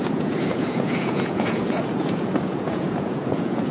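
Footsteps on firm beach sand as someone runs, soft irregular steps over a steady background rush.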